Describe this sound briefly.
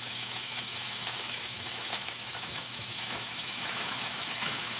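New York strip steak sizzling in a nonstick frying pan: a steady frying hiss.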